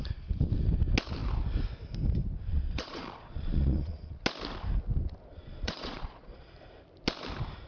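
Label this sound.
pistol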